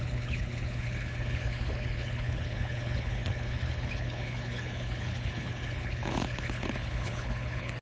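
A steady low hum under an even rushing noise, with a short patch of clicks about six seconds in; the sound drops out for an instant just before the end.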